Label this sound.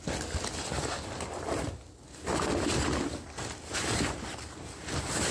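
sleeping bag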